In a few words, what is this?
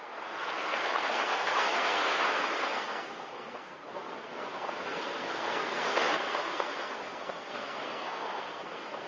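RC plane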